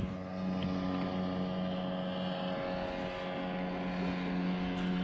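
A motor running at a steady pitch: a constant drone made of one low hum and many overtones, neither rising nor falling.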